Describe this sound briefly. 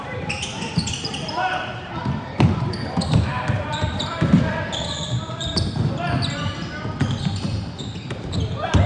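Basketball dribbling on a hardwood gym floor during a youth game, echoing in a large hall, under indistinct shouting from players and spectators.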